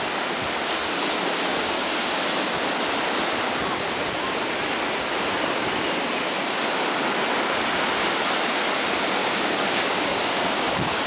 Soundscapes > Nature
This is the sound of me walking along Anna Maria Beach in Florida.
beach, field-recording, florida, people, water, waves